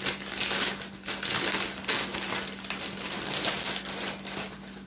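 Plastic bag of spinach crinkling and rustling as hands dig the leaves out, with irregular crackles that die down near the end.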